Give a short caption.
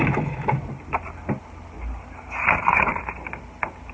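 Craft-kit pieces and their packaging being handled: scattered clicks, knocks and rustles.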